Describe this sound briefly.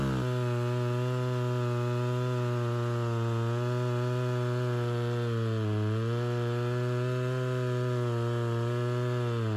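Homelite two-stroke chainsaw running.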